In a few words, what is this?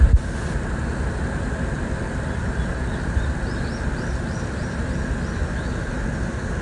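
rumble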